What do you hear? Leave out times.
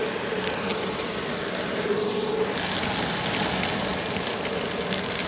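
Vacuum cleaner running with a steady hum while it sucks up crunchy debris of beads, shells, sequins and grit from carpet, making bursts of gritty rattling through the nozzle.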